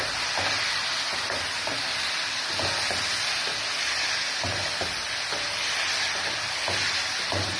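Coconut milk curds frying in their own separated oil in a metal pan, sizzling steadily, with a wooden spatula stirring and knocking against the pan about once or twice a second. The oil has already separated and the curds are browning into latik, the last stage of making coconut oil.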